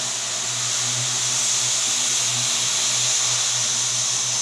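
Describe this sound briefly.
Single-disc rotary floor buffer running steadily on a bare wood floor: a constant electric-motor hum under a hissing scrub of the pad on the wood, dipping slightly now and then as it is swung.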